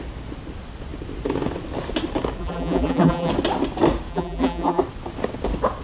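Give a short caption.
Metal amplifier box being shifted and set in place on a carpeted car floor: scattered knocks, scrapes and clicks.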